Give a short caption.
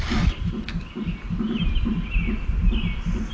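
Songbirds chirping over and over in short falling notes, over a run of low, irregular thumps.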